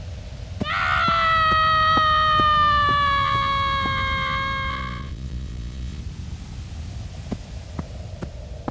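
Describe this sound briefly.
A sharp click.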